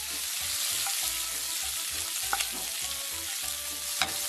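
Shrimp sizzling in olive oil and butter in a pan over medium heat, a steady frying hiss. Two sharp clicks come through, one about two and a half seconds in and a louder one about four seconds in.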